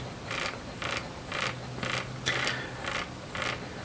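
Pager vibration motors on a tiny BEAM-style robot buzzing, rattling the robot across a wooden desk in short bursts about twice a second as it turns around.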